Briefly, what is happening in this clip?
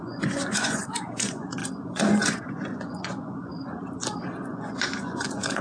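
Plastic LEGO bricks clicking and clattering as hands pick loose bricks from a pile and press them onto a brick wall on a baseplate: irregular sharp clicks.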